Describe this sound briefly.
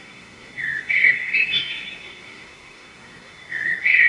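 Birdsong.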